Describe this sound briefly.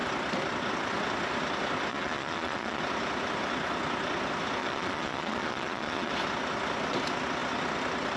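Steady, even running noise of an idling engine, with a few faint clicks.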